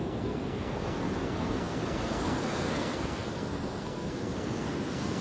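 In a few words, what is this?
ocean surf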